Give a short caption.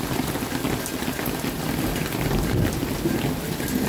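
Steady rain falling, with close drops ticking.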